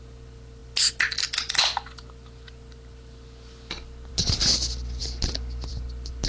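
A quick run of sharp clicks and crackles about half a second in, then rustling and scraping with a low rumble and a few more clicks: things being handled right against the webcam's microphone, and the webcam itself being moved.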